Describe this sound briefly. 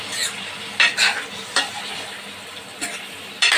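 Steel spoon stirring kofta balls in a thick masala gravy in a frying pan, scraping and knocking against the pan in irregular clicks over the sizzle of the cooking masala.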